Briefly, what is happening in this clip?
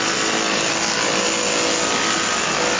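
Corded electric pet clippers running steadily as they are drawn through the fur on a Brittany spaniel's neck.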